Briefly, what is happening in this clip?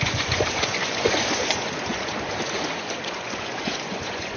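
Shallow river rapids running steadily.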